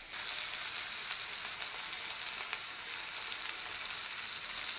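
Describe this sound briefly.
Food sizzling in hot oil in a kadai as it is stirred, with scattered sharp clicks of the spoon against the pan.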